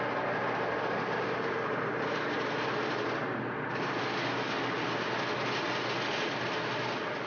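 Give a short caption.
Espresso machine running with a steady, loud hiss.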